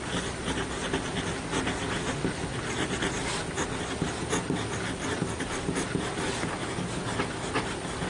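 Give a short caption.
Steel fountain-pen nib scratching and ticking across a paper tag as a line of handwriting is written.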